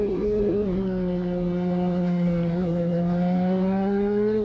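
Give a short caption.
BMW superbike's engine running hard, its pitch climbing and falling several times as the throttle is opened and rolled off.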